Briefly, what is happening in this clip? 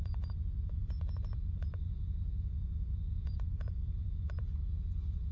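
First-generation Ford Raptor's V8 idling in park, heard from inside the cab as a steady low rumble. Over it come a dozen or so short clicks, some with faint beeps, from the buttons of a handheld OBD scan tool being pressed to read the trouble codes.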